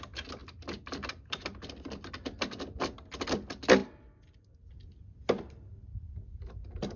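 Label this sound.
electrical panel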